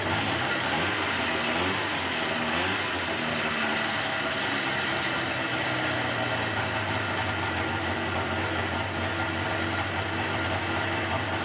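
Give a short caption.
1976 Arctic Cat Pantera 5000 snowmobile's two-stroke engine running steadily with its air box off, just revived after years in storage and running well.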